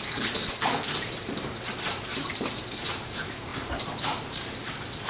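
Boston terrier puppy play-fighting with a stuffed toy: a string of short, irregular dog noises and scuffles.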